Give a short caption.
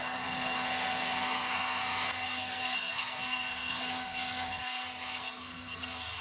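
Dewalt 60V Flexvolt brushless handheld leaf blower running at a steady speed: a constant fan whine over a rush of air.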